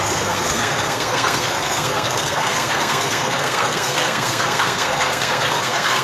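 Motor-driven sugarcane juice press running with a steady, even mechanical noise.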